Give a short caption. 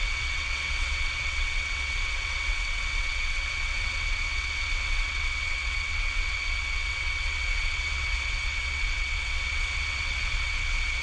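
F-100 Super Sabre's J57 turbojet running at a constant setting: a steady high whine over a deep rumble and rushing hiss.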